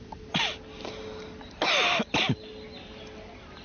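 Monkeys giving short, harsh, cough-like calls: one about half a second in, then two close together around two seconds in.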